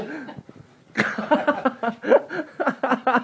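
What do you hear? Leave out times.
Indistinct raised voices.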